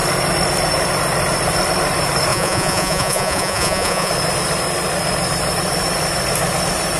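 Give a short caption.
Rice combine harvester's diesel engine running steadily as the machine drives along, with a steady high whine over it.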